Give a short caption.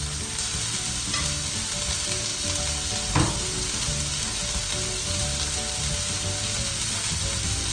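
Chopped onions frying in hot oil in a nonstick frying pan.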